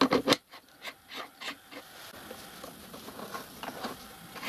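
Steel four-way lathe tool post being fitted onto its stud on a small lathe's cross slide: a quick cluster of metal clinks and clunks just after the start, then light taps and scrapes of handling.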